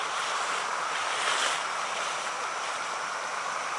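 Steady rush of creek water spilling over a low rocky ledge.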